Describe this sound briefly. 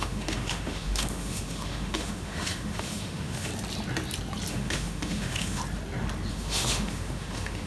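Fingers mixing rice with curry on a steel plate, quiet squishing with many small scattered clicks.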